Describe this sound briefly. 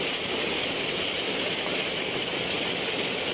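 Heavy rain falling steadily onto wet pavement and puddles, a loud, even hiss with no let-up.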